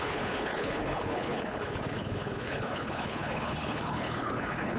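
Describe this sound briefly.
Road traffic heard from a moving motorbike.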